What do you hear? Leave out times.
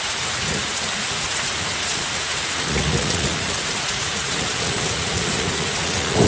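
Heavy rain falling steadily, with thunder.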